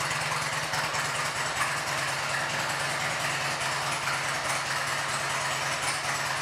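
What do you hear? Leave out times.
A 2004 Harley-Davidson Road King Custom's Twin Cam 88 V-twin, fitted with a Vance & Hines aftermarket exhaust, idling steadily just after being started.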